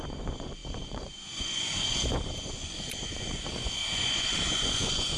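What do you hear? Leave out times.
EA-6B Prowler's twin J52 turbojet engines whining at taxi power.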